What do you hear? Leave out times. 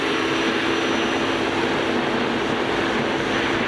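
Gas turbine of a racing jet boat running steadily at high speed, heard from on board: a loud, even rush with several steady low tones and a faint high whine on top.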